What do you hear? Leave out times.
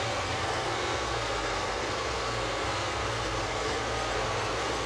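Car engine idling steadily on a rolling road, with a large dyno cooling fan blowing hard in front of it; the pitch stays level, with no revving.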